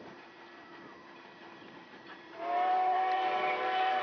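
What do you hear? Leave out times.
Steam whistle of a 1924 Baldwin 2-10-0 Decapod locomotive blowing three blasts, the last the longest, over the steady running noise of the train pulling away.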